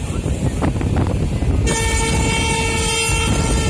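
Steady running rumble of a moving train, and from about halfway through the locomotive's horn sounding one long, steady blast.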